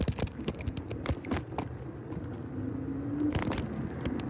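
Handling noise on a phone's microphone as the phone is swung around and put away: a quick run of clicks, knocks and bumps, over a low traffic hum. A faint rising whine comes in about halfway through.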